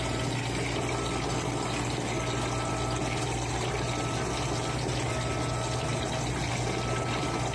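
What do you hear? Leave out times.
Electrolux LAI17 top-load washing machine taking in water at the high level while agitating the load: a steady rush of inlet water with churning in the drum.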